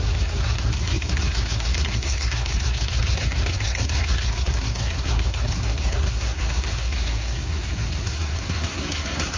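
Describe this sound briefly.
International MV446 gasoline V8 in a 1978 Loadstar 1700 truck idling, running after its ignition points and distributor cap were cleaned.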